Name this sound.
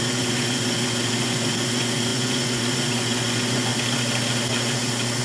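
drill press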